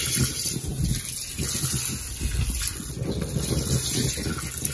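Dry rice pouring from a plastic measuring jug into simmering broth in a paella pan: a steady soft hiss, with an uneven low rumble underneath.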